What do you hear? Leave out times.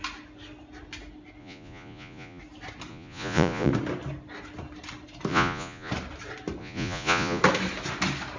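A husky panting and scuffling about on a wooden floor as it plays with a toy.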